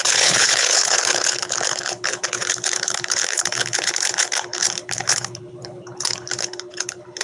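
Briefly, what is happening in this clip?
Plastic packet crinkling and crackling as it is torn open and handled.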